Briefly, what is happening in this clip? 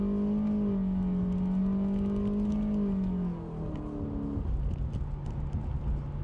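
Honda sedan's engine, breathing through a K&N aftermarket air intake, pulling hard under full-throttle acceleration, heard from inside the cabin.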